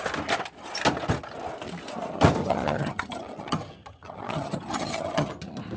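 Metal hand tools clinking and clattering as they are rummaged through, an irregular run of sharp knocks and rattles.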